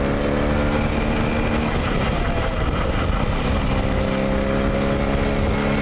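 Benelli TNT 300 parallel-twin engine running at a steady cruising speed through a loud aftermarket SC Project exhaust, heard from the rider's seat. The steady note breaks up into a rougher noise for about two seconds midway, then returns.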